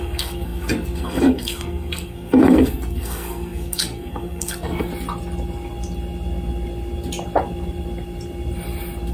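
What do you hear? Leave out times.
Small handling sounds at a dining table.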